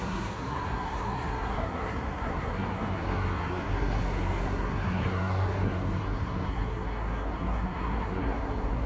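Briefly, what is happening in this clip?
GEPRC Cinelog35 cinewhoop's propellers buzzing as it flies, the whine wavering up and down in pitch with the throttle, over a steady low rumble.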